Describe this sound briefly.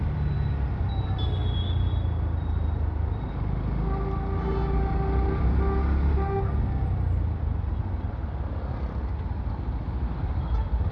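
Bajaj Pulsar NS125 motorcycle's single-cylinder engine running on the move.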